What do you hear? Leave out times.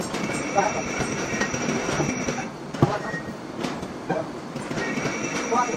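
Overhead hoist lifting and shifting a heavy steel shaft slung in a chain.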